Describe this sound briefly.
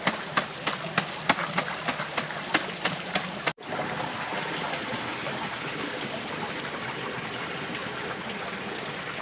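Muddy water running steadily from a hose and down a carpet-lined sluice box.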